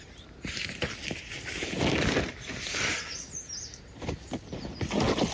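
Nylon tent fabric rustling and flapping as the tent's door flap is pushed open and held aside, in uneven bouts, loudest about two seconds in and again near the end.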